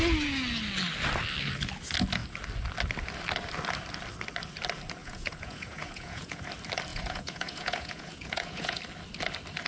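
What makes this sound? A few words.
fishing reel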